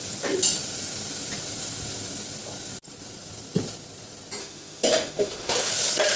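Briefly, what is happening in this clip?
Onion-tomato masala frying in oil in a steel pressure cooker, sizzling as a spoon stirs and scrapes it, with clinks of the spoon on the pot.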